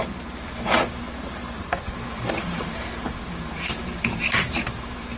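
A few light metallic clicks and taps from a Carlyle compressor's connecting rod being handled and worked on its crankshaft journal, the loudest cluster about three and a half to four seconds in.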